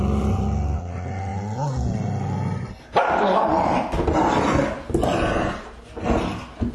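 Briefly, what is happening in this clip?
Two dogs growling low and long.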